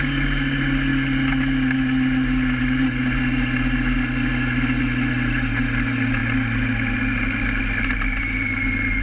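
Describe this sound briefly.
Honda Hornet motorcycle engine heard from the handlebars.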